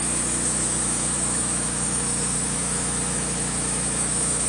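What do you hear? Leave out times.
Wood-Mizer LT15 bandsaw mill running steadily as its head travels down the track.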